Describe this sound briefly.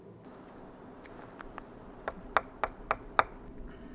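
Close handling and movement noises.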